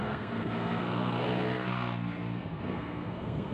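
Honda CRF motorcycle's engine running under way at low road speed. Its note rises and is strongest through the first half, then drops away a little past the middle.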